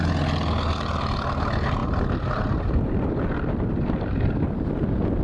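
Sukhoi Su-31's nine-cylinder radial engine and propeller droning at a distance as the plane climbs in aerobatics, with a low steady hum that fades away about half a second in.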